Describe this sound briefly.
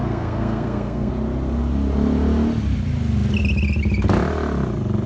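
Sport motorcycle engine running close by at idle, with a steady, even rhythm.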